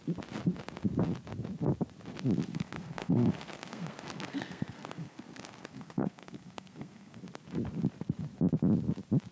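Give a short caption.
Irregular low thumps and knocks with scattered sharp clicks, in two louder clusters.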